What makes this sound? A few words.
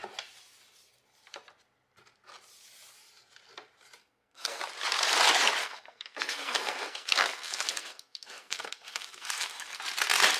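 packing paper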